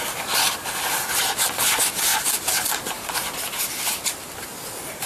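Scissors cutting through a sheet of craft foam: a run of faint, irregular snips that falls quiet near the end.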